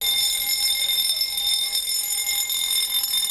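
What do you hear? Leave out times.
Building fire alarm sounding a steady, high-pitched tone during an evacuation drill.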